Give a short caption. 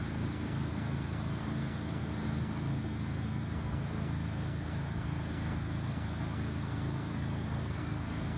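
A Mastercraft X30 ski boat's engine runs steadily under way, with the rush of its churning wake.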